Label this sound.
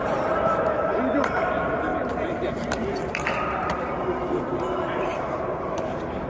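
voices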